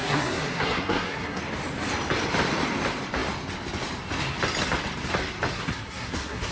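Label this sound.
freight train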